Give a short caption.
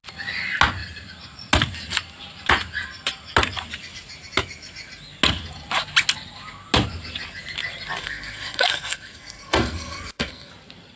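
Blade chops into a green coconut's fibrous husk to split it open.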